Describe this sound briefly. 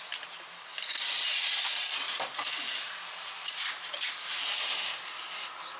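Small wooden loom frame being lifted upright and handled.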